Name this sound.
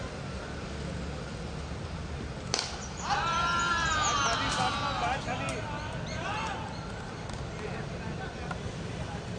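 cricket crowd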